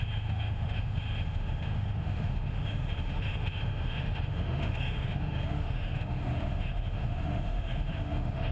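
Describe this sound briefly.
Small motorboat's engine running steadily underway, mixed with the rush of water along the hull.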